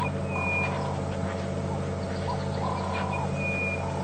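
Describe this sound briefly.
Repeated wild animal calls.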